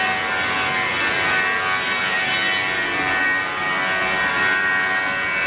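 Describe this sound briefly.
Machinery of an automated timber sawing and branding line running steadily, saws and conveyors going together.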